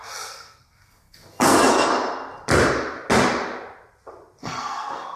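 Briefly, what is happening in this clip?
Barbell jerk reps with a 48 kg bar and bumper plates.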